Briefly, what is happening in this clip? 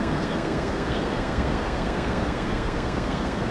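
River water rushing over rocks, a steady even rush.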